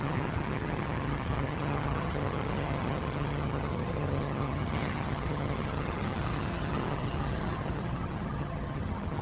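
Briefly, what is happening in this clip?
Steady road traffic noise from passing cars and buses.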